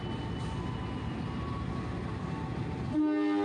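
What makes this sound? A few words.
diesel locomotive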